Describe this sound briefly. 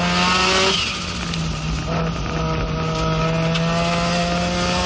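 FD3S Mazda RX-7 race car's engine heard from inside the stripped cockpit under hard acceleration. Its pitch climbs through each gear and drops sharply at each of several gear changes.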